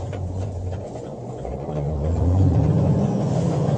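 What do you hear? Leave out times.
Engine and road noise inside a passenger van's cabin.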